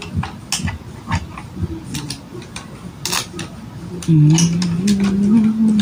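Plastic Lego bricks clicking and clattering in small, scattered clicks as they are handled, picked from the container and fitted together. About two-thirds of the way in, a person hums low under the clicks.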